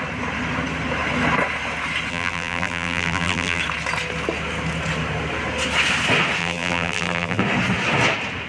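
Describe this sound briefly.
Sany crawler excavator's diesel engine running under load, with the clatter and scrape of broken rock as the bucket digs and dumps into a dump truck's steel bed. Several louder rock impacts stand out over the steady engine.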